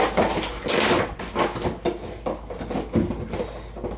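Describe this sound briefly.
Gordon Setter tearing and chewing a corrugated cardboard box.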